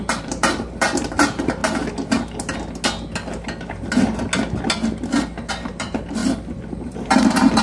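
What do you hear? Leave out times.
A red-nose pit bull eating whole raw fish from a stainless steel bowl: wet crunching and chewing, with the steel bowl and the dog's chain collar clinking and clattering. It comes in bursts with short lulls.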